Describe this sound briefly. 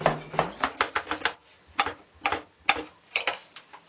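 Chef's knife chopping soft eggplant flesh on a wooden cutting board, each stroke a sharp knock on the wood.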